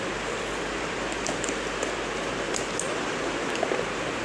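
Fingers picking and prying at the seal of a small cardboard smartwatch box, making a few light clicks and scratches, the sharpest about three seconds in, over a steady hiss.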